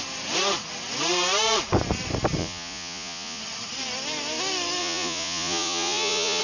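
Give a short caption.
Blade 200 QX quadcopter's motors and propellers whining in flight, the pitch wavering up and down as the throttle changes.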